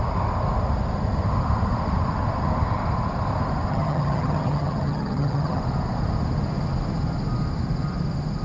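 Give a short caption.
Jet noise from a Boeing 737-300's twin CFM56-3 turbofan engines at climb power just after takeoff, a loud, steady low rumble as the airliner climbs away.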